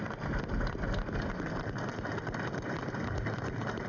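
A crowd of soldiers applauding: steady, dense clapping.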